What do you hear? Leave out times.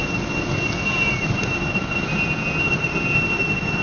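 Wine-red and beige DB passenger coaches rolling past on the rails, a steady rumble of wheels and running gear under a thin, steady high-pitched wheel squeal.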